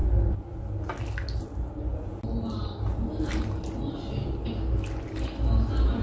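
Soup broth poured from a ladle into a bowl of pork stew: faint splashing and dripping of liquid, with a few light clicks.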